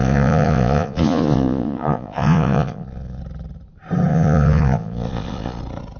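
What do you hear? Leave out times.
Tiger roaring repeatedly.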